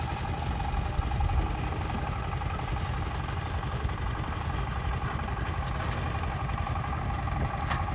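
A motor engine running steadily with a constant hum, under a low, irregular rumble.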